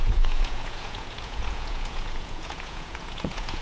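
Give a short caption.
Water drops falling on dry leaf litter, light rain or fog drip from the trees: many small scattered ticks over a steady hiss.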